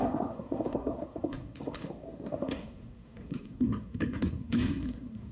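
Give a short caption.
Screwdriver working the screw terminals of a small contactor as a wire is fitted and clamped: irregular clicks and light knocks of the blade, screws and plastic housing.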